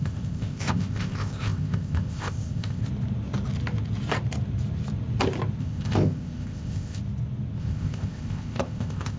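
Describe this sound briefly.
Trading cards being handled: scattered light clicks and short rustles of cards sliding and flicking, over a steady low hum.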